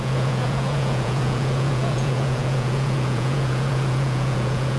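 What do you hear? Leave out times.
Outboard motor of a small aluminium boat running at a steady cruising speed, heard from on board as a constant low drone.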